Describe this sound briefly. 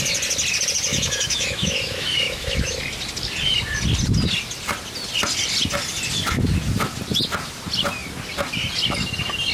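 Hand tools working wood and earth: sharp irregular knocks from a machete chopping sticks and stakes, and now and then a dull thump of a pole pounding the ground. Birds chirp throughout.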